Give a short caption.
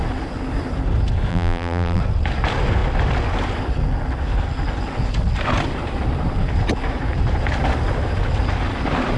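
Mountain bike riding a dirt trail: steady wind buffeting the microphone and tyre noise, with a few sharp knocks and rattles from the bike over bumps.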